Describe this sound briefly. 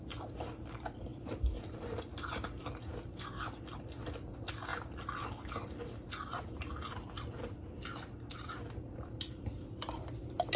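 Close-up chewing and crunching of powdery crushed ice, a long run of small crisp crunches with a few louder bursts.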